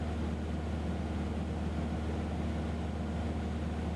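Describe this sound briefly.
Steady drone of a Cessna 150H in flight, heard inside the cabin: the four-cylinder Continental O-200 engine and propeller running at a constant setting, with rushing air noise over the airframe.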